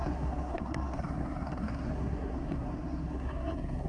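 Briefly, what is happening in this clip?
Wind rushing over the camera microphone under an open parachute canopy.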